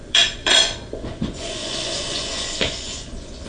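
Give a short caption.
Dishes and cutlery clinking on the kitchen counter, four sharp knocks in two pairs.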